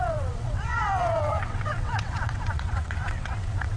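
Two drawn-out animal calls, each falling steeply in pitch, one at the start and a louder one about a second in, followed by a few scattered sharp clicks, over a steady low rumble of wind.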